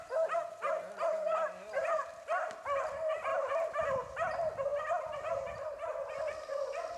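A pack of rabbit hounds baying in chorus, many overlapping voices calling several times a second without a break: the hounds giving tongue as they run a freshly jumped rabbit's trail.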